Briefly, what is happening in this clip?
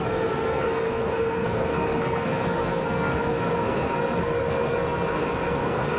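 Metro train running between stations, heard from inside the carriage.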